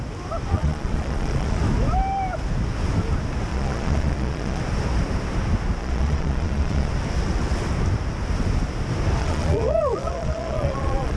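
Steady rush of whitewater rapids, with wind buffeting the microphone as the raft runs through. A short shout comes about two seconds in, and another about nine and a half seconds in.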